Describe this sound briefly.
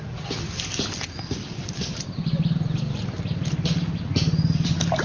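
Wet cast net being shaken and handled on a muddy bank, with scattered irregular clicks, taps and drips as small fish are shaken loose from the mesh. A low steady hum runs underneath, and a few short high chirps come and go.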